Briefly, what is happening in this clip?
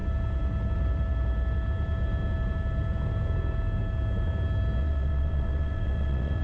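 Helicopter turbine and rotor noise heard inside the cabin: a steady whine of several pitches over a heavy low rumble.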